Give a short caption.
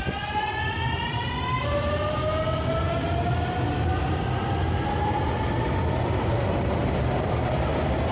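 JR Shikoku 8000 series electric train's Toshiba GTO VVVF inverter whining as the train accelerates away: a stack of tones rising in pitch.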